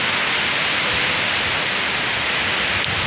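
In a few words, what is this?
ocean surf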